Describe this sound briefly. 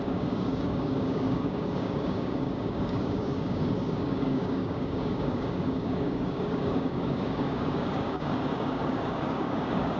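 Steady road noise heard inside a car's cabin at motorway speed: tyre roar with a low engine hum.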